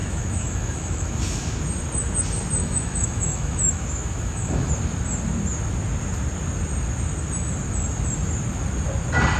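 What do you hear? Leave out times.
Outdoor dusk ambience: a steady low rumble under faint, rapid, very high-pitched wildlife chirping that comes in short runs.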